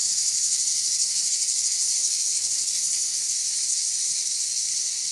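Steady, high-pitched chorus of insects, unbroken throughout.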